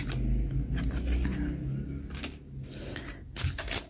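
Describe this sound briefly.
A deck of tarot cards being shuffled by hand: many quick, irregular clicks and flicks as the cards slide and snap against each other, over a low rumble.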